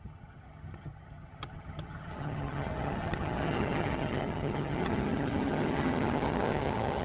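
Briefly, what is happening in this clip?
A TEM2 diesel shunting locomotive passes close by at low speed hauling a work train.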